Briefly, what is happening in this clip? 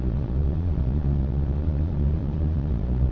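Air conditioner running: a steady, low-pitched rushing noise, even in pitch and level throughout.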